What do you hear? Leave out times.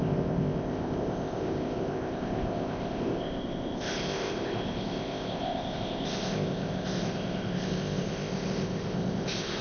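Keihan 2600-series train standing at a platform.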